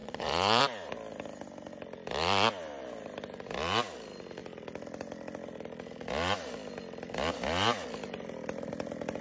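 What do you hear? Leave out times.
Husqvarna 266 XP two-stroke chainsaw revved in short blips.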